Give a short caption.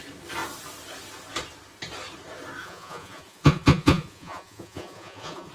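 Chili con carne of mince, chopped tomatoes and kidney beans bubbling and hissing in a saucepan while a wooden spoon stirs it, scraping and clicking against the pan.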